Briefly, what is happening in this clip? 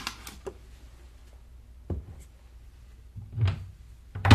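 Kitchen clatter in a small room.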